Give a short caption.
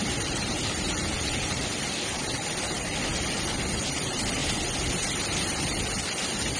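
Freight train rolling through floodwater that covers the tracks, its wheels churning up spray: a loud, steady rush of water and train noise.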